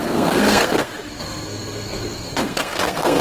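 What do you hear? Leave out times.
Skateboard wheels rolling over a concrete driveway in about four runs, each with sharp clacks of the board hitting the concrete and a low metal flat rail as tricks are tried.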